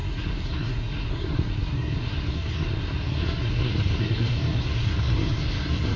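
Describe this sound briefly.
Diesel locomotives of a Canadian Pacific freight train approaching, their rumble slowly growing louder.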